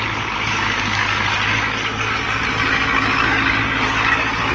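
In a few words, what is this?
tractor engine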